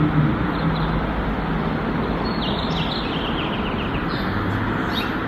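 Outdoor background noise with a run of faint bird chirps about halfway through. A low held tone fades out in the first half-second.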